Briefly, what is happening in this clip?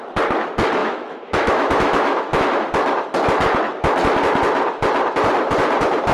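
Rapid, sustained gunfire of blank rounds from a line of World War II reenactment firearms, many shots overlapping into a near-continuous volley with only brief lulls.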